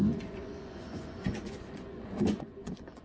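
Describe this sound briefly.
Knocks and clicks of a hard plastic motorcycle saddlebag and its metal lid hinge being handled and fitted together.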